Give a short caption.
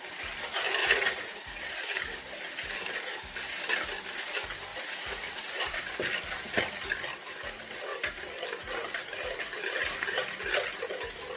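Braun electric hand mixer running with its whisk in a plastic bowl, the whisk clattering against the bowl as it beats whipped-topping powder with milk.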